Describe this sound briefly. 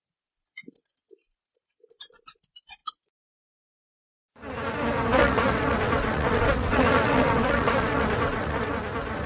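Bat calls.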